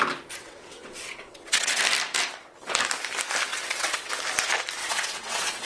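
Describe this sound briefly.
Felt-tip marker working on a paper pad: scratching and paper rustling.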